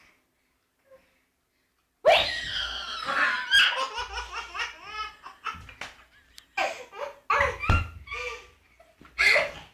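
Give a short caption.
A baby laughing hard in repeated bursts of giggles and belly laughs.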